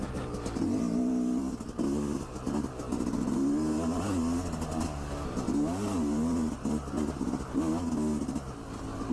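Yamaha dirt bike engine being ridden hard, its pitch rising and falling over and over as the throttle is opened and closed.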